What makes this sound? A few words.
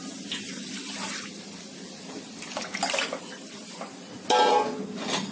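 pouring batter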